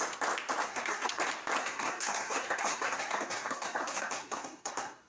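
Small audience clapping, many hands together, dying away about five seconds in.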